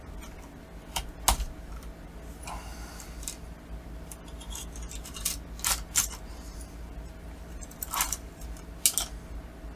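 Clicks, taps and short scrapes of an MSI GS60 laptop's plastic and metal parts being worked loose and handled during teardown, as its motherboard assembly is freed and lifted out of the chassis. A sharp knock about one and a half seconds in is the loudest, and a cluster of clicks comes a little past halfway.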